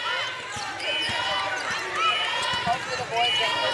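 A basketball being dribbled and sneakers squeaking on a hardwood court during live play, with many short squeaks overlapping throughout.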